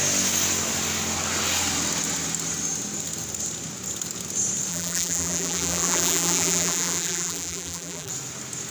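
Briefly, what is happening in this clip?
Honda Supra X motorcycle's single-cylinder four-stroke engine running, its pitch shifting a little now and then, with the rear wheel turning and the drive chain going kretek-kretek over the sprocket. The chain is slack and rattles though it is not yet badly worn.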